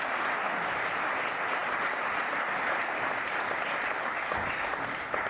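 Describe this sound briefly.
Audience applauding steadily.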